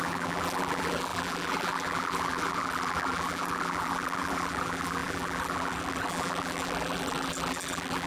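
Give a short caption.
Street traffic.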